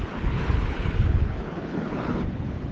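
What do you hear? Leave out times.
Small waves washing onto a sandy beach, with wind rumbling on the microphone.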